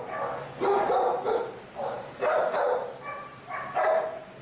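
Dog barking repeatedly in a shelter kennel, a run of loud barks about a second apart.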